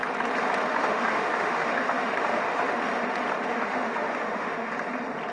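Audience applauding, a steady clatter of many hands that slowly dies away toward the end.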